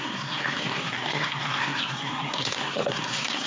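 Rummaging in a backpack: rustling and a few small knocks as items are taken out, with short falling bird chirps repeating faintly in the background.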